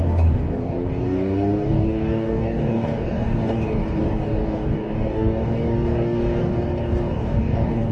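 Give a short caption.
Can-Am side-by-side's engine running under load on a dirt trail.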